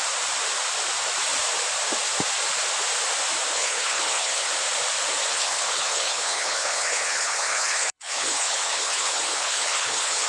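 Steady rush of a waterfall, cutting out for an instant about seven and a half seconds in.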